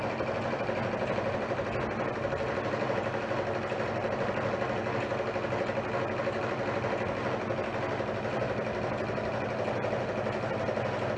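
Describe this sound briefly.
Kodak Kodascope Model A 16mm film projector running, its mechanism giving a steady, unbroken mechanical whir.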